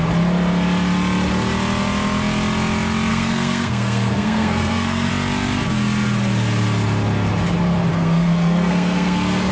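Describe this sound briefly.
Plymouth Duster race car's engine at racing speed, heard from inside its cockpit. The engine note drops off and climbs again several times as the car lifts and accelerates around the track.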